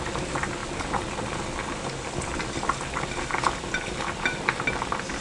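Stir-fry sauce simmering in a cast iron skillet with vegetables in it: faint, scattered bubbling pops, with one sharper click right at the start.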